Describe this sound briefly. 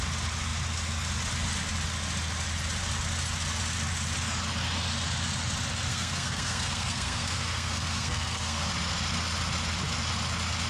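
A John Deere 3350 diesel tractor engine runs steadily with a low drone while the tractor pulls a Zmaj 222 corn picker through the rows. It grows slowly louder as it comes closer.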